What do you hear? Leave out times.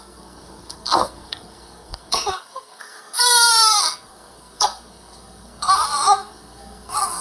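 Newborn baby crying in loud wails, each falling in pitch.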